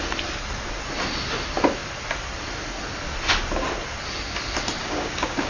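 Steady low hum of room noise picked up by the microphone, with a few faint scattered clicks and knocks.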